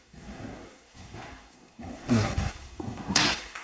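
Footsteps on a wooden floor: a few irregular thuds about a second apart, the loudest just past halfway through.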